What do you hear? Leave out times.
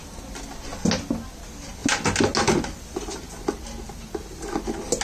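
Scattered knocks, clicks and rustles of a mixer grinder and its power cord being handled, with a few sharper clicks.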